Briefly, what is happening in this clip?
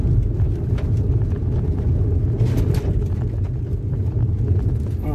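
Inside a car driving on a wet dirt road: a steady low rumble of tyres and road noise, made rough by the car's stiff sports suspension.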